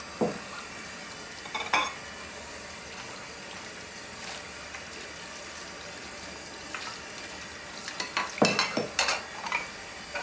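Drinking glasses and dishes clinking on a kitchen counter: a few single clinks spread out, then a quick run of several about eight and a half to nine and a half seconds in, over a steady room hiss that cuts off near the end.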